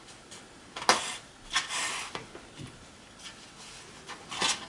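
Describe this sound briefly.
Light rustles and taps of a paper plate being handled while yarn is pulled through its punched holes, scattered and irregular.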